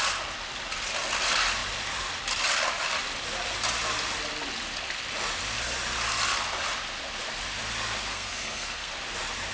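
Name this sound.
van engine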